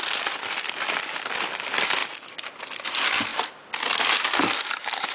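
Clear plastic zip-top bags and yellow paper bags crinkling and rustling as they are handled and pushed around in a drawer, with scattered sharp crackles. The rustling stops briefly a little under three and a half seconds in.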